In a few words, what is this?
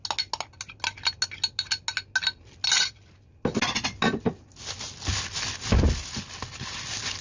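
mixing bowl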